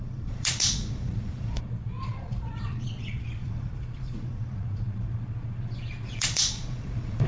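Dog-training clicker clicked twice, about six seconds apart, each a sharp double click of press and release. Each click marks the moment the dog lies down on command, the signal that a treat follows.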